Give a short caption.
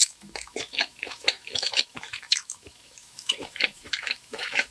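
Close-miked wet chewing and mouth smacks of someone eating creamy shrimp fettuccine alfredo: many quick, irregular sticky clicks.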